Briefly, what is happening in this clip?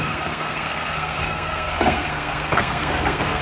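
Garbage truck engine running steadily while it picks up carts and packs its load, with a whine that comes and goes.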